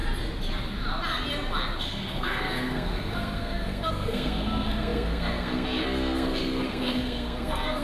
Xinying Station, Xinying District - Station Message Broadcast
At the station hall, Station broadcasting
Tainan City, Taiwan